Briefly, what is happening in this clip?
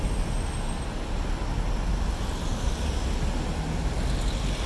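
Steady outdoor noise of a city square: traffic hum and the hiss of a fountain, with a low wind rumble on the microphone.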